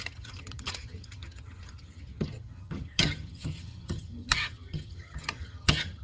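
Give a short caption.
Spatula scraping and tapping against a stainless steel frying pan as annatto seeds are stirred in hot oil to colour it: a long run of short clicks and scrapes.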